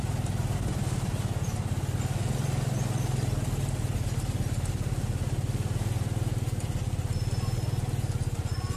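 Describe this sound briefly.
Motor vehicle engine running steadily at road speed, a low even drone over road noise.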